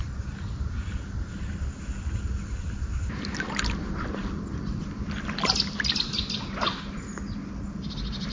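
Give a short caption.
River water sloshing and trickling around a wading angler's legs, with a steady low hum throughout.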